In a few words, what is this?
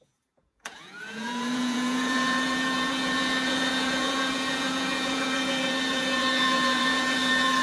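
meat grinder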